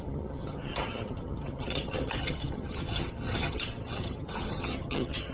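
Torn corrugated cardboard on a shipping box crackling and scraping as a hand pokes and rubs at the ragged flaps of a hole in its side, a quick irregular run of crinkly clicks.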